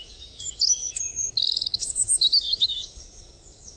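Small birds singing: a run of quick chirps and whistled slides, with a fast trill about one and a half seconds in, growing fainter near the end.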